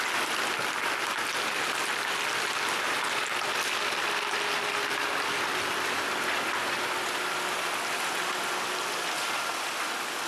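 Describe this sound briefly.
A car rolling slowly past on a slushy street.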